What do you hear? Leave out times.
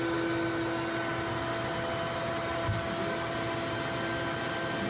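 CNC router carving wood: a steady spindle whine over the rushing noise of its dust-collection vacuum.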